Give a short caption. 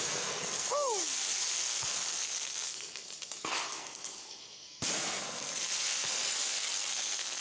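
Aerial fireworks shells bursting: about a dozen sharp booms at irregular intervals, each trailing off, with a sustained hiss and crackle lingering after the later bursts.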